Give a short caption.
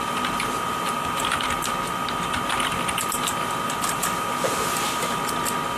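Typing on a Micronics MANIC KM330 wireless slim keyboard: irregular clicks from its low-profile keys, coming in bursts with short gaps.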